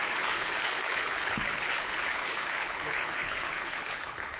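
Audience applauding, fading out near the end. A single low thump about a second in.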